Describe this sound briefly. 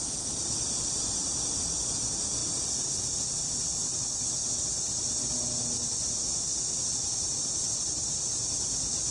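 Steady, high-pitched chorus of insects, cicadas or crickets, drawn out without a break.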